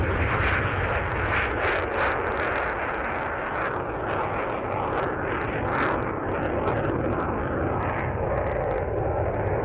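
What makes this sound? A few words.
jet engine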